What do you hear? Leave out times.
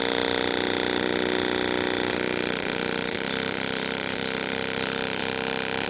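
Small paper-cone speaker wired straight to an amplifier with alligator clips, driven far past its limit so that it is being blown.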